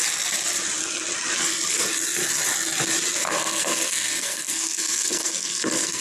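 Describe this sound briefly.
Raw polao rice sizzling as it fries in oil and spice paste in a pan, a steady hiss, while a wooden spatula stirs it and knocks against the pan a few times.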